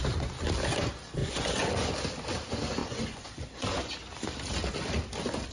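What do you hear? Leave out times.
Cardboard and corrugated paper packing rustling, scraping and knocking irregularly as a boxed computer is pulled out of its shipping box.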